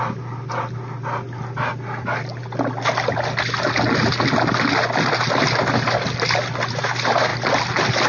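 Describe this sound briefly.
Dog splashing in a plastic tub of water, pawing at it and plunging its head in while a garden hose runs into the tub.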